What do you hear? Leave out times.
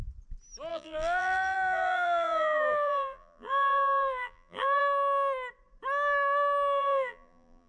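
Dog howling.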